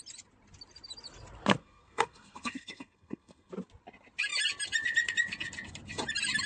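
Spin mop drum and shaft worked with pliers: a high, scratchy squeak for about two seconds near the end and a shorter one at the start, with clicks and knocks of the pliers and metal parts in between. The drum is jammed on its shaft and is being freed.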